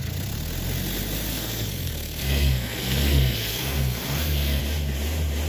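Car engine running, heard at the tailpipe through an aluminium drink can wired over its end as a homemade exhaust tip meant to change the exhaust note. A low, throbbing exhaust note that rises in a brief rev about two seconds in.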